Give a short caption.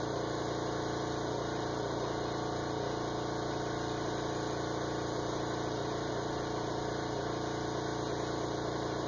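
A spray gun hisses steadily as it lays down clear coat, over the constant hum of a small tankless direct-air compressor (a 'tufão'). Having no reservoir, the compressor runs the whole time it feeds the gun.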